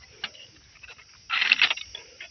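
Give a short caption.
Irregular crackling, crunching and rustling as the pieces of a crushed mobile phone and flattened foil are picked up and handled among railway ballast stones.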